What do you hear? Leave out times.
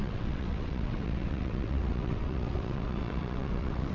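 City street ambience.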